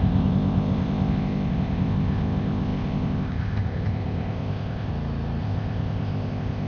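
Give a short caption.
John Deere riding lawn mower's engine running steadily at an even pitch as the mower drives along.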